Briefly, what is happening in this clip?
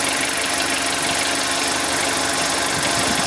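The Mitsubishi Dion's 2.0-litre 16-valve inline-four petrol engine idling steadily, with a hiss, heard close up from under the car.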